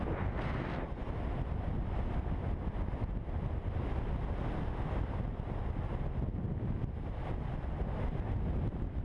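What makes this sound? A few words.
wind noise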